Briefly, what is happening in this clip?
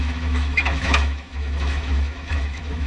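Heavy machinery engine running steadily with a low rumble, with several short knocks or clanks along the way.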